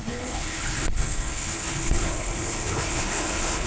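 A camera drone's propellers hum steadily at one pitch. Two sharp knocks about a second apart are the loudest sounds.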